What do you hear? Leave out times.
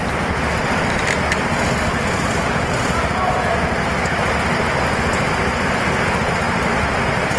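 Steady, dense din of an indoor go-kart hall, with karts running and voices mixed in.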